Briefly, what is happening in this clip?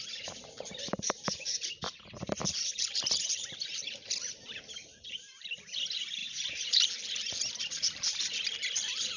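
A flock of budgerigars chirping and warbling continuously in a dense, overlapping chatter.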